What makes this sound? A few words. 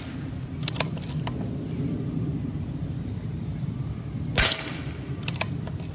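air rifle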